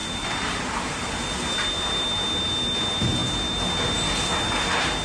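Steady roar of tornado-storm wind and rain heard inside a damaged building, with a thin, steady high tone running through it.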